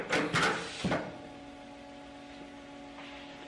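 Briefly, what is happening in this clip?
Metal clunks and knocks as an edge-finder tool holder is seated and clamped into the spindle of a Haas TM-2 toolroom mill, over the machine's steady hum.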